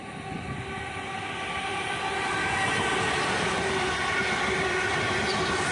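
South Western Railway electric multiple-unit train approaching and running along the platform. The rumble and rail noise grow louder over the first few seconds, then hold steady, with a steady whine above them.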